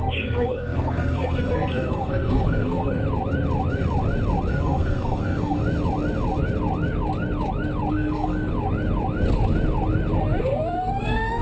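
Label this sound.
siren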